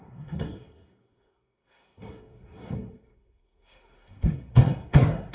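Knocks and thumps of IKEA BRIMNES bed-frame panels as the long side rail is handled and fitted against the frame. A few scattered knocks come first, then a quick run of louder knocks in the last second and a half.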